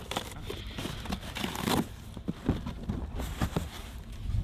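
Packaging of a DJI Mavic 3 Pro drone being handled and opened, rustling with scattered clicks and knocks, the loudest about two seconds in.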